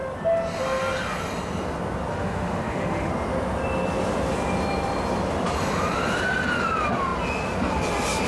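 E235 series electric train running on the rails, with the rumble of wheels and running gear under the whine of its Mitsubishi SiC-VVVF inverter and traction motors. A whine rises and falls about five and a half seconds in, and a steady high whine sets in near the end.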